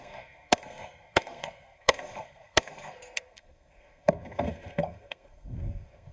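Five handgun shots at an even pace, about two-thirds of a second apart. After them come heavy clunks and clatter as the pistol is dropped into a plastic dump barrel and a shotgun is taken up.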